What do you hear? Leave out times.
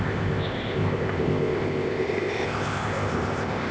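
Busy road traffic: a steady mix of engine and tyre noise.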